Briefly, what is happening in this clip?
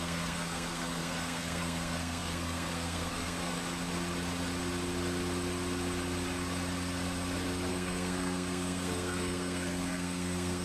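A seaplane's propeller engines running steadily on landing approach, heard from inside the cockpit.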